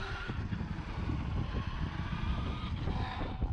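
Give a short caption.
Radio-controlled car heard from a camera mounted on it: the drivetrain whines, rising and falling in pitch again and again as it speeds up and slows. Under the whine is a heavy, constant rumble of the tyres on the rough tiled surface.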